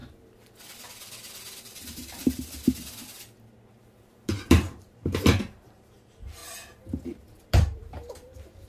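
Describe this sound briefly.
Metal spatulas clattering against a crepe griddle and tabletop: scattered sharp knocks and clinks.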